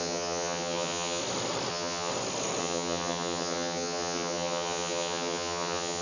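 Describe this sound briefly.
Kearney & Trecker horizontal milling machine running under cut, its cutter milling CPVC plastic: a steady machine hum with a few even tones under a dense, continuous hiss of the cutter shearing chips.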